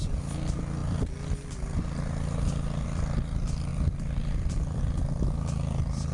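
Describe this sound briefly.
Motorboat engine running at a steady drone, with wind rumbling on the microphone.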